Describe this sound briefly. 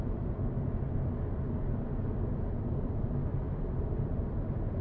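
Steady car road noise heard from inside the cabin while cruising on a city street: a low, even rumble of tyres and engine with no sudden events.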